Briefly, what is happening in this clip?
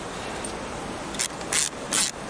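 Hands working at the battery in a car's engine bay.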